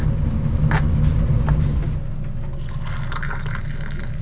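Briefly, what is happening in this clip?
Hot water being poured into glasses with lemon slices to make tea: a steady rushing pour with a few light clicks of glass.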